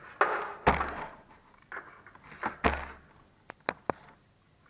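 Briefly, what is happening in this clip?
Scattered metal clicks, knocks and short scrapes of a spanner and hands working the top-plate nuts of a scooter's front shock absorber.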